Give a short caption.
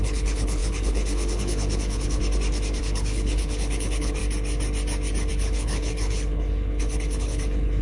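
Colouring on paper: fast, continuous back-and-forth scribbling strokes of a colouring tool rubbing the paper, stopping briefly a few times.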